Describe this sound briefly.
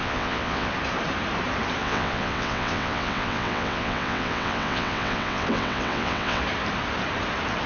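Steady rain falling on the leaves of a shrub, an even patter with now and then a single louder drop.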